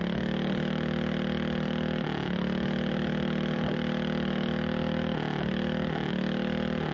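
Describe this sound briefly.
A garden tractor's engine is running hard under load as it pulls a sled.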